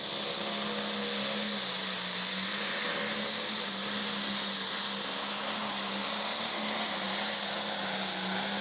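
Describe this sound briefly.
A Case IH MX275 limited pro stock pulling tractor's turbocharged diesel running at full power under heavy load as it drags the pulling sled, with a high turbo whine over a steady engine note.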